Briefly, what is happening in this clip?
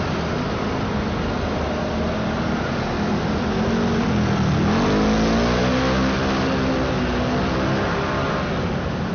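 Street traffic with motor vehicles passing close by.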